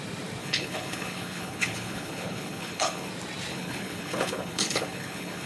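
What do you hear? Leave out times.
Metal ladle clinking against the inside of a stainless steel pot during stirring: a few separate sharp clinks.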